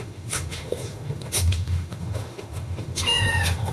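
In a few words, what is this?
cat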